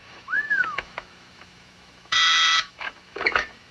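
A desk telephone gives one short, buzzing ring a little after two seconds in. Before it, about half a second in, comes a brief whistle that rises and then falls.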